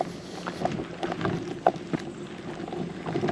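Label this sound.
footsteps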